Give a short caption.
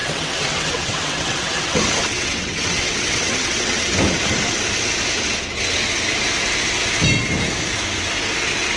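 Milling machine running with a gear-cutting form cutter milling the teeth of a steel spur gear: a steady, dense machining hiss, with a few dull knocks.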